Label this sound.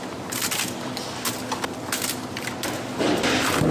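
food processing machine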